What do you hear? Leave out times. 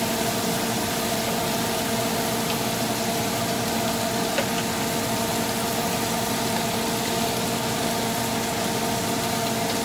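Black tiger shrimp sizzling in garlic butter in a grill pan: a steady hiss over a constant hum, with a few light knocks of a wooden spoon against the pan.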